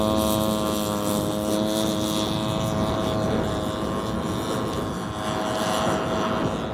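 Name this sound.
model airplane engine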